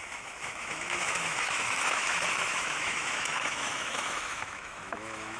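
Dry grass and brittle stems rustling and crackling as someone walks through them, a steady rustle with many small sharp snaps.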